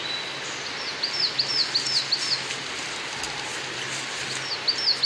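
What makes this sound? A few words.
bird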